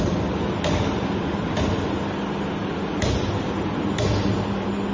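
Rotor-resistance selector switch of a slip-ring induction motor starter clicking through its positions, five sharp clicks spread about a second apart as the rotor resistance is cut out step by step, over a steady hum.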